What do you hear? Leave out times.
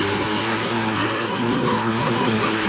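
Rayco stump grinder running at full throttle, its engine holding a steady drone under the rasping of the cutter wheel chewing a stump into chips.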